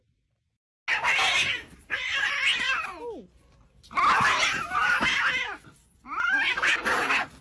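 Two cats fighting, with loud cat cries in four long bursts separated by short pauses, starting about half a second in.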